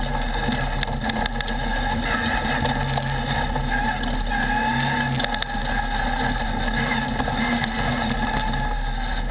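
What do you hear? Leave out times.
Off-road race buggy's engine running hard and steady at speed, heard from a camera mounted on the buggy, with a few short knocks from the rough dirt track.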